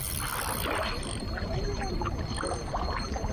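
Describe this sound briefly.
Small sea waves lapping and splashing among shoreline rocks: a run of short, irregular splashes over a low steady rumble.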